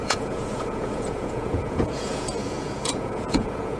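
Steady hum inside a stopped car's cabin, broken by sharp clicks: one about a third of a second in, then two more about half a second apart near the end.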